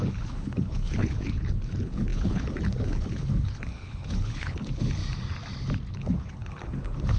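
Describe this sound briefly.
Strong wind buffeting the microphone on a fishing kayak at sea, rising and falling in gusts, with choppy waves washing against the kayak's hull.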